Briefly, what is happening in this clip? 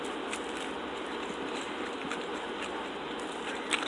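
A person biting into and chewing a roasted vegetable sandwich.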